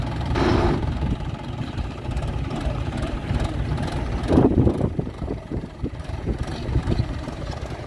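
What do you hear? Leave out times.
Mahindra 575 DI XP Plus tractor's four-cylinder diesel engine running steadily as it tows a trailer over rough dirt. A few short knocks sound over it.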